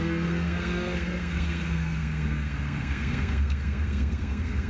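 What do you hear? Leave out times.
Onboard sound of a Honda-engined front-wheel-drive race car lapping an oval.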